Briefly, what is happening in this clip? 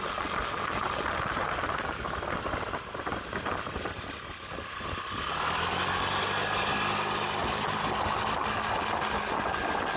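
Air-cooled four-stroke single of a Honda Dio AF68 50 cc scooter running under way at a steady low speed, mixed with rushing riding noise.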